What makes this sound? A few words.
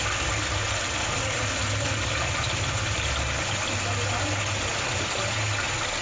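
frying pan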